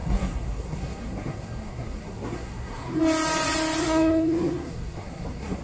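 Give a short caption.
Electric commuter train running at speed, heard from behind the driver's cab: a steady rumble of wheels and motors.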